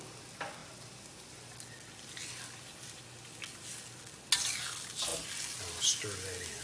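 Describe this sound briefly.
A metal wok spatula scraping and clanking in a hand-hammered wok, stirring ground beef and zucchini slices that sizzle in a little water.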